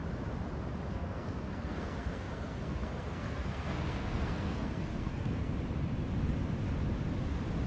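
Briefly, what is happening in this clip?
Ocean surf breaking on a sandy beach.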